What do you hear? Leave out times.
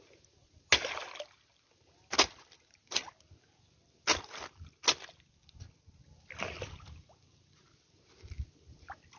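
A bolo knife chopping leaflets off a coconut frond's midrib: about ten sharp, irregularly spaced chops.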